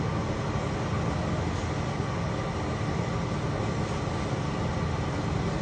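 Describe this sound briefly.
Steady low background hum of room tone, unchanging and without any distinct sounds.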